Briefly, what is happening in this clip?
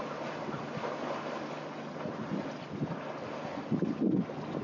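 Wind buffeting the microphone, a steady rushing noise.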